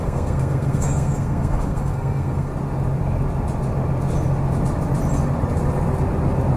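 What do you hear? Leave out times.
Engine hum and road noise heard inside a moving city bus.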